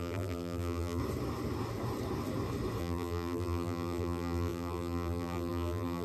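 Steady noise of a gas stove burner at full flame under a frying pan, with an omelette sizzling in butter.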